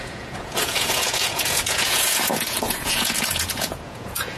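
Crinkling of a thin plastic jewelry bag being handled, starting about a second in and lasting about three seconds, with a couple of small clicks in the middle.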